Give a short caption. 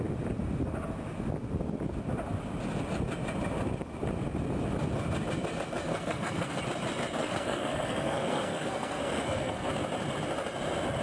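Metra commuter train of bilevel gallery coaches rolling past at close range, its wheels rumbling and clicking over the rails and interlocking.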